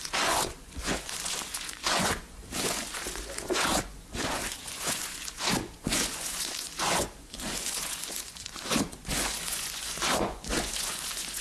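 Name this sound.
slime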